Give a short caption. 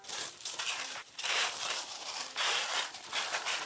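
Thin white packaging wrap from a new keyboard crinkling as it is handled, in several irregular rustling bursts.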